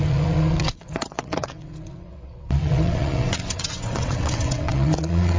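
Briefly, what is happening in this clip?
A car engine running and revving, its pitch rising and falling as the car creeps forward over objects.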